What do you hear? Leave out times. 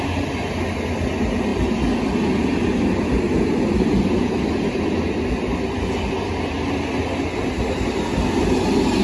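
NSB Class 69 electric multiple unit running along the platform and fading as it draws away, with wheel and rail noise.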